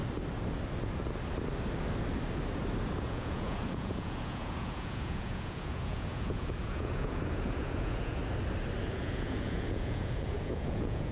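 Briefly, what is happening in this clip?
Steady rush of wind over the microphone of a camera mounted on a hang glider's wing in flight.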